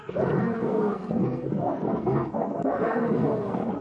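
Lions roaring as they fight, a loud, unbroken roaring that starts a moment in after a brief drop in sound.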